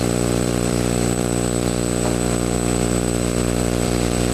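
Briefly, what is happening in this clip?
A steady electrical hum with a stack of evenly spaced overtones and a thin high whine above it. It holds at one level throughout.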